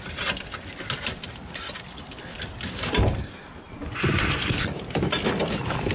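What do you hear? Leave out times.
Wrench and metal parts clanking in irregular knocks and clicks while the engine mount's block bolts are loosened and the mount is worked loose.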